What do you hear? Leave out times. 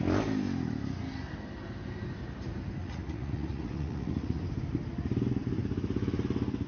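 Kawasaki Barako motorcycle's single-cylinder engine running at low revs as it pulls away.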